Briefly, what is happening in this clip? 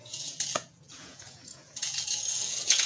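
Dry potting mix of bamboo leaves, twigs and humus rustling as it is scooped by hand and packed into a plastic pot, in several bursts with a few sharp clicks.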